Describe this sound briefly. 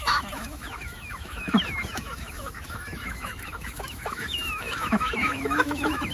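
A flock of chickens clucking and squawking as they feed on a pile of vegetable scraps.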